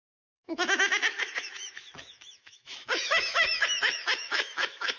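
High-pitched laughter in quick pulses, in two bouts: the first starting under a second in, the second about three seconds in.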